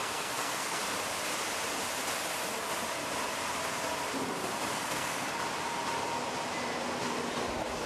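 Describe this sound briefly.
Heavy rain pouring down, a steady dense hiss.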